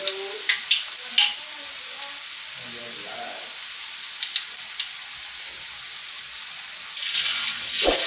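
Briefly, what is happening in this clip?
Hot cooking oil sizzling steadily in a wok as peanut-cracker batter fries.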